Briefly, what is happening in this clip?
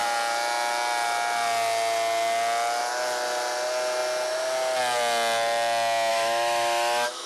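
Benchtop thickness planer taking a heavy cut on a wide glued-up pine board.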